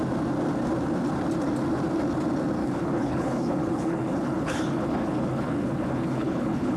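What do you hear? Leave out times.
Steady cabin roar of a Boeing 737-700 in descent: airflow and CFM56-7B engine noise heard inside the cabin from a window seat, deep and unchanging.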